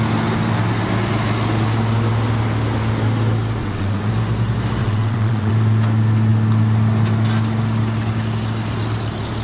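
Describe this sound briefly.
Heavy diesel machinery running steadily: a road paver laying base course with a dump truck feeding its hopper, giving a low, even engine hum.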